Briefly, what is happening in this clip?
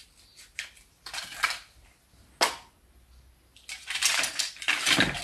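Foil wrapper of a chocolate surprise egg crinkling and tearing in short bursts.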